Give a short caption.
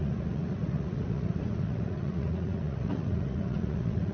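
Steady low hum of a teppanyaki grill's exhaust hood fan, with an even hiss over it and a few faint clicks.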